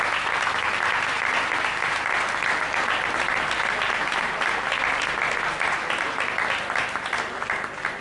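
Applause: a group of people clapping hands steadily, with sharp individual claps close by, dying away at the very end.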